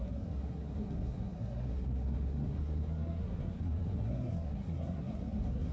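Steady low rumble of a bus on the move, heard from inside the cabin: engine and tyre noise, growing a little louder about two seconds in.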